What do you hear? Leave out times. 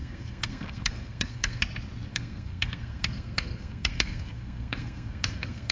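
Chalk writing on a blackboard.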